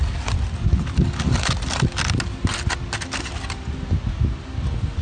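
Aluminium foil crinkling and crackling, with plastic cutlery scraping and clicking, as a roasted whole chicken is cut apart in its foil wrap. The crackles are busiest in the first few seconds, over a low rumble of wind on the microphone.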